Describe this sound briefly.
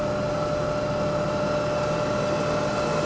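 BMW 520i E39's 2.2-litre inline-six idling steadily.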